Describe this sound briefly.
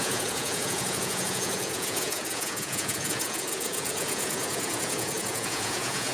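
Multi-head computerised embroidery machines (Dolphin) stitching saree fabric: a loud, steady, dense clatter of many needle heads running at once.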